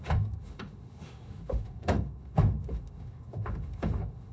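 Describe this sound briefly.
Irregular clunks and knocks as a car's rear trailing arm is handled and worked into place under the car. There are a dozen or so separate knocks.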